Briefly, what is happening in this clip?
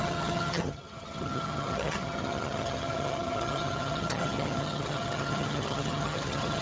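Yale Veracitor 60VX forklift's engine idling, with a steady high whine over the low running sound.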